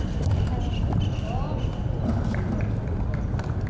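A football kicked once, a sharp thump about half a second in, with lighter knocks of the ball after it, among children's voices calling out during play.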